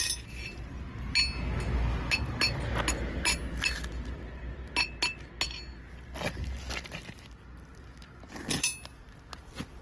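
Sharp metallic clinks of a farrier's steel hand tools against a donkey's horseshoe and its nails, about a dozen at irregular intervals. They come thickest in the first half, with one more near the end.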